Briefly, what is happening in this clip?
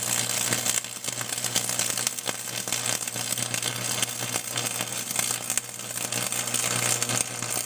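Stick-welding arc from a 3/32-inch E6011 electrode at about 60 amps on an old Miller Thunderbolt welder.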